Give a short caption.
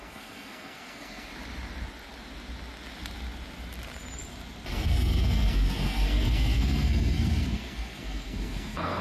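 City road traffic: motor vehicles passing on a wet street, swelling and fading several times.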